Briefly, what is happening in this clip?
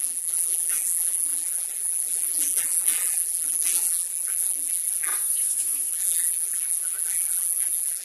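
Water spraying from a handheld shower head over a kitten in a bathtub.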